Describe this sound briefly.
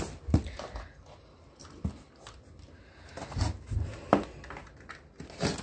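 Small box cutter slicing the plastic packing tape on a cardboard box.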